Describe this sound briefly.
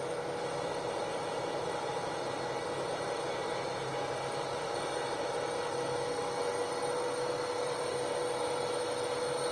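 ИИ5018-М friction test machine running with its oil supply cut off: a cast-iron roller turning against a chrome-plated compression-ring pad, heard as a steady mechanical whir with a steady whine. The unlubricated friction pair is heating up on its way to scuffing.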